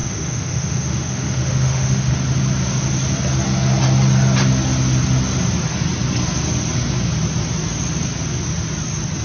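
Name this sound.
vehicle engine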